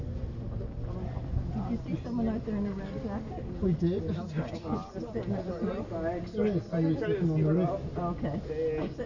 Recorded onto a Marantz PMD661 using its shitty internal mics.